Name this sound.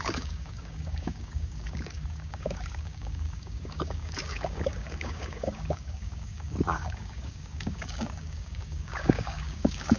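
boat paddle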